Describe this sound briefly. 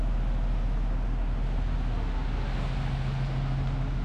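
Street traffic in the rain: a steady low rumble and hum of vehicle engines over an even hiss of rain and wet road.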